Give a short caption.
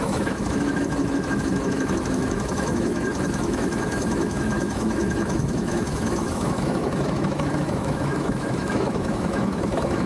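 Engine running with a fast, even mechanical knock.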